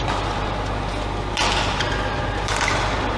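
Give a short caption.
Badminton rally.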